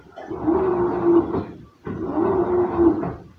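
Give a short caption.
Samsung washing machine running a wash.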